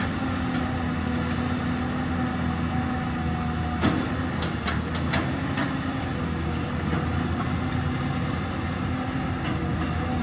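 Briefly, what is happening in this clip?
Caterpillar 320D L long-reach excavator's diesel engine running steadily under load while it digs and lifts.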